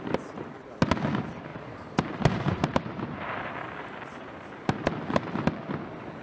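Aerial fireworks shells bursting overhead: about a dozen sharp bangs in irregular clusters of two or three, with a pause of a second or two about halfway through.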